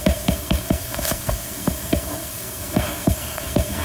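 Stylus tip tapping and stroking on a tablet's glass screen while handwriting: a run of faint, quick ticks, several a second, with a short pause about two seconds in.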